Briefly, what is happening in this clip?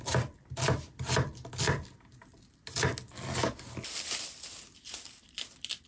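Kitchen knife chopping onion and other vegetables on a wooden cutting board.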